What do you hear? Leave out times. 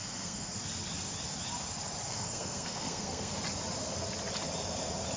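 Outdoor ambience: a steady, high-pitched insect drone over a low mechanical hum.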